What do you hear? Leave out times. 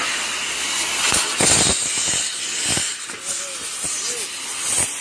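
Oxy-acetylene cutting torch hissing steadily as it cuts into a steel excavator track chain.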